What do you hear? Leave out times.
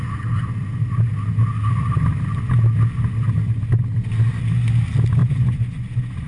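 Mazda Miata's stock 1.6-litre four-cylinder engine running hard at steady high revs while the car is drifted, heard from a camera mounted on the car's body.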